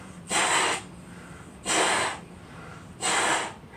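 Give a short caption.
A person blowing up two balloons by mouth through a shared tube.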